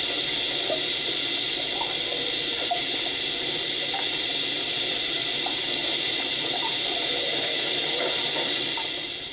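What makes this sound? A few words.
rushing noise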